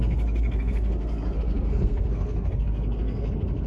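A dog panting rapidly in quick, even breaths because it is hot, over the steady low rumble of road noise inside a moving car.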